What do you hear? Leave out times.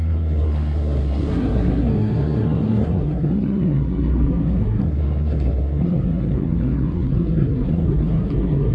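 Polaris RZR side-by-side's engine running under way, its pitch rising and falling as the throttle opens and closes.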